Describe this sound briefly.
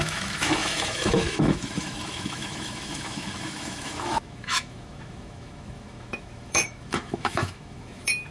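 Beaten egg sizzling in a hot nonstick frying pan on a gas hob.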